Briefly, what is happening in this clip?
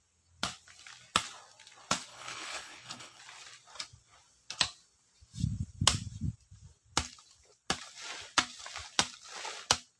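Hoe blade chopping into soil.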